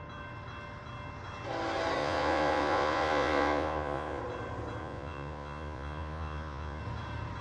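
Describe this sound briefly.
Canadian Pacific freight train led by a GE AC4400CW locomotive sounding its horn for a level crossing.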